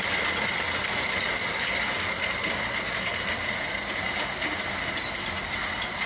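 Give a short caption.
Potato grader-halver machine running.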